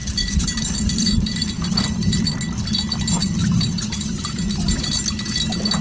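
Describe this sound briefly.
Fishing reel's drag paying out line as a hooked striped bass pulls against it, with a small bell jingling along with it.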